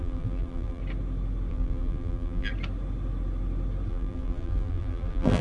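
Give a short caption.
The 2008 Ford F-550's 6.4-litre Power Stroke V8 diesel idling, a steady low rumble heard from inside the cab.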